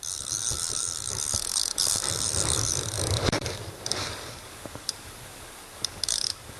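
Fly reel's click-and-pawl drag buzzing as a hooked salmon pulls line off the reel. One continuous run lasts about four seconds, then a few short bursts follow near the end.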